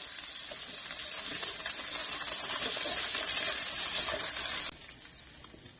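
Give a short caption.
Oil sizzling steadily under diced potato and carrot frying in a nonstick wok.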